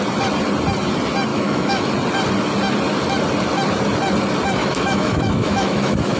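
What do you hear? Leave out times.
A boat engine running with a steady hum, over a low rumble of wind on the microphone.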